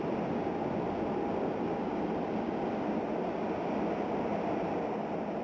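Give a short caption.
Jet airliner engines running loud and steady at takeoff power.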